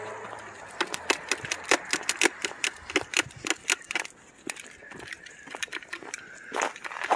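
Footsteps crunching on a snowy, icy sidewalk: a quick, irregular run of sharp crunches and clicks, several a second. Before them a low hum fades out in the first half-second.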